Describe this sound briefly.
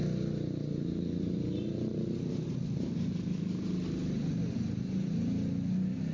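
A loud, steady engine drone whose pitch wavers slightly.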